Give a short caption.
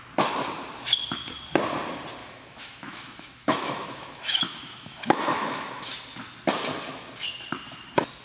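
Tennis rally on an indoor hard court.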